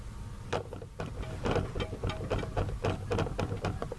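A sharp click about half a second in, then a run of irregular clicks and taps for a couple of seconds, over a low steady hum.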